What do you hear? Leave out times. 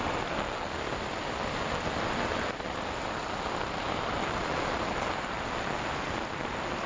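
Heavy rain falling steadily, heard from under an umbrella.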